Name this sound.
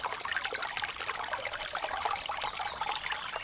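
stream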